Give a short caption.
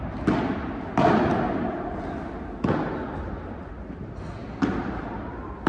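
Padel ball being struck by paddles and bouncing during a rally.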